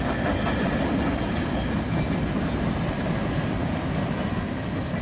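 Freight train boxcars rolling past close by, their steel wheels rumbling and clacking steadily over the rails.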